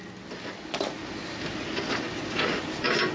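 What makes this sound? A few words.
hammer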